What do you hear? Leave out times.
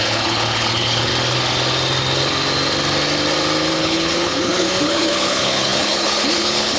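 Light limited super stock pulling tractor's turbocharged diesel engine run hard through a pull under load.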